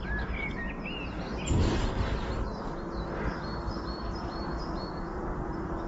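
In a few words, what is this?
birds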